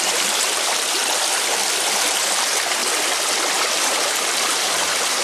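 Small, fast stream rushing over rocks, heard close to the water surface, in a steady, loud rush.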